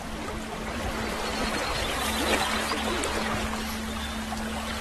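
Thin water trickling and fizzing over wet sand, a soft hiss with a fine crackle, and a faint steady low hum underneath.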